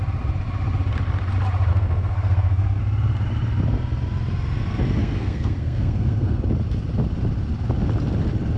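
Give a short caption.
Honda Transalp motorcycle engine running under way, a steady low drone whose pitch rises and falls a few times with the throttle.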